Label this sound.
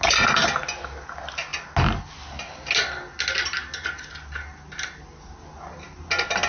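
screwdriver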